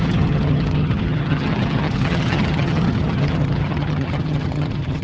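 Space Shuttle launch: the rocket engines and solid rocket boosters at liftoff make a loud, dense, deep rumbling noise that fades away near the end.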